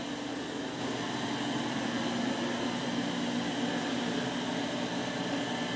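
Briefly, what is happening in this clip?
Midea M6 robot vacuum cleaner running, a steady whir of its suction motor with a constant hum.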